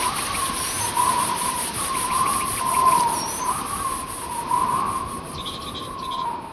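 Insects chirping in a rapid, even, high-pitched pulse, with two brief bird chirps and a faint wavering tone underneath; it fades out near the end.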